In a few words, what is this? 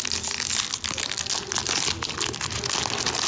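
candy wrapper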